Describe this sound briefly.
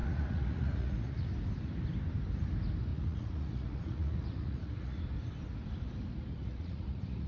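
A low rumble of thunder rolling away and slowly fading, with faint bird chirps above it.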